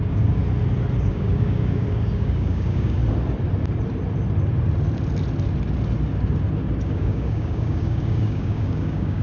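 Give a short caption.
Steady low outdoor rumble with the sound of vehicles going by.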